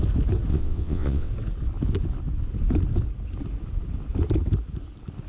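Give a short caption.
Full-suspension electric mountain bike descending a rough dirt trail: tyres rumbling over the ground, with a constant clatter of sharp knocks and rattles from the bike over bumps. Wind buffets the camera microphone.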